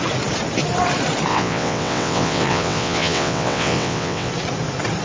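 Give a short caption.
Steady high-pitched chirring of crickets.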